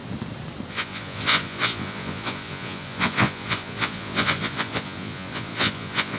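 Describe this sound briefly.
Wood campfire crackling, with sharp irregular pops from the burning logs.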